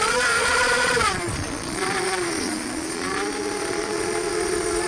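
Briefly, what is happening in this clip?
FPV quadcopter's electric motors and propellers whining steadily, loud.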